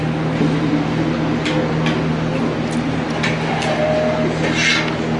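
A metal spoon against a soup bowl: a few light taps, then a sharp clink near the end. A steady low hum runs underneath.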